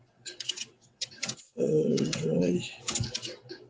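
Computer keyboard typing: quick clusters of keystrokes, broken about halfway through by a second or so of a person's voice.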